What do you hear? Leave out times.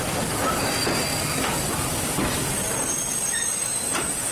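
GNR V class 4-4-0 steam locomotive No.85 Merlin rolling slowly along the track, heard from its own footplate as a steady rumble and clatter of wheels on rails.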